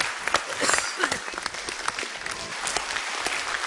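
Studio audience applauding, a steady patter of many hands clapping, with a voice faintly heard over it about a second in.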